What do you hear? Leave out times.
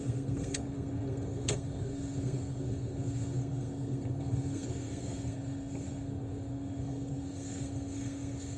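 A car driving, heard from inside the cabin.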